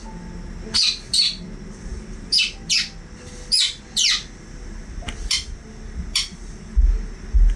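A bird chirping: about eight short, sharp, high chirps, several coming in quick pairs, with two low dull knocks near the end.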